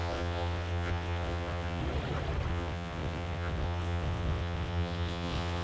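A boat under way: water rushing and splashing along the hull over a steady low drone.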